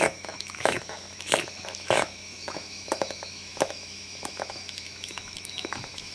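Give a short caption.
ASMR mouth sounds made close to the microphone: a steady stream of small wet clicks and smacks.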